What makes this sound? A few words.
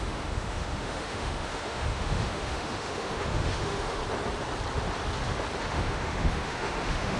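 waves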